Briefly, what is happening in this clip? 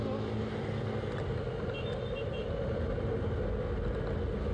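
Steady engine and road noise from a vehicle moving along a city street in traffic.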